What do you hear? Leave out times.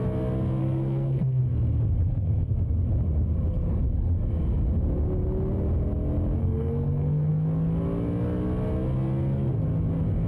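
Audi R8 V10 Plus's 5.2-litre FSI V10 at full throttle, heard from inside the cabin.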